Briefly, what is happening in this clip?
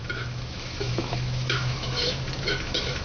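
Onion and garlic sizzling in a steel wok while a long metal ladle stirs them, scraping and clicking against the pan at irregular moments. A steady low hum runs beneath.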